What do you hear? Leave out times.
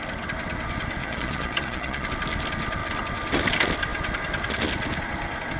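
Electric go-kart running at speed, heard from on board: a steady electric motor whine under loud rattling and tyre noise from the kart's chassis, with a few sharp knocks.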